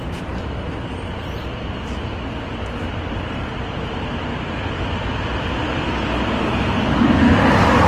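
Street traffic noise, a steady rush that grows louder near the end as a car drives past close by.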